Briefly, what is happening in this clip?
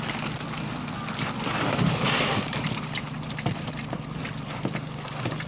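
Water splashing and trickling as pond smelt are scooped from a net with a dip net and poured into plastic baskets on a small boat, with scattered knocks.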